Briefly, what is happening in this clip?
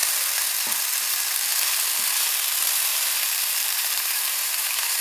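Bacon sizzling steadily as it fries in a pan, with a few light clicks of the spatulas against the pan as the slices are pried apart.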